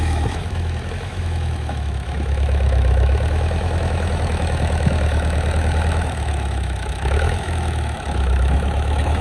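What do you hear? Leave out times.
Farm tractor engine running under load while the tractor drags a blade through loose soil, its low drone swelling and dipping as it works.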